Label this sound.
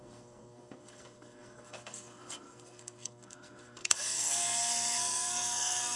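rotary tool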